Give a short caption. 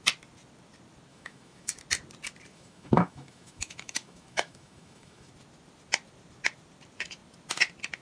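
Scattered sharp clicks and taps of plastic gaming-mouse parts and small hand tools being handled as the mouse is taken apart, with a few heavier knocks among them.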